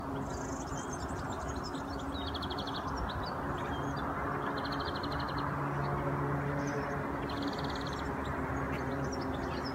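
Insects chirping in short, rapid pulsed buzzes repeated about every two seconds, with a few fainter high chirps, over a steady background of wind and outdoor noise.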